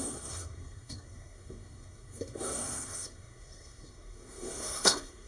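Fine-toothed razor saw cutting a thin spruce strip in three slow rasping strokes, with a sharp click near the end.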